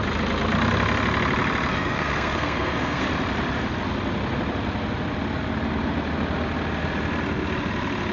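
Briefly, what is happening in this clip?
Farm tractor engines running while pulling ploughs through the field, a steady low drone that swells louder a few times.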